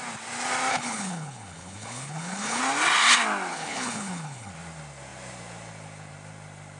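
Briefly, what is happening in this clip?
Car engines in two short clips. First an engine is revved, its pitch falling and rising.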